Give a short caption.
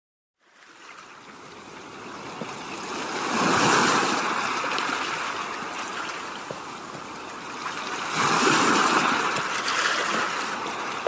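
Low surf washing up onto a flat sandy beach.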